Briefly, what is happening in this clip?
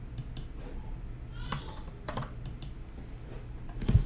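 Computer keyboard typing and mouse clicks, a scattered handful of key presses, over a steady low hum.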